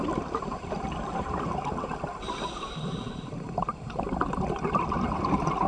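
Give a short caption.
Scuba diver breathing through a regulator underwater: a short hiss on each inhale.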